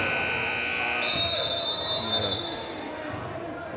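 Gym scoreboard buzzer sounding for the end of the quarter, cutting off about one and a half seconds in. It is overlapped by a high, steady referee's whistle blast of about a second and a half. Voices carry in the hall underneath.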